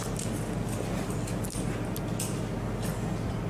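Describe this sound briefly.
A handful of sharp, irregularly spaced clicks and taps of steel-tip darts at a bristle dartboard during rapid throwing at the bull, over a steady low hum.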